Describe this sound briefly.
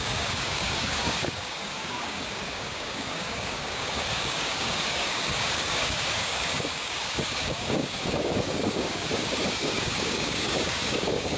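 Thunderstorm: heavy rain pouring down steadily.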